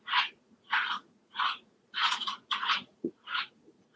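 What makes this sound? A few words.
slicker brush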